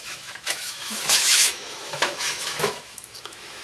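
Handling noise as a silkscreen frame is taken out of its exposure kit: rubbing and scraping of the screen and plastic parts, loudest in one rustling scrape about one and a half seconds in, with a few light knocks around it.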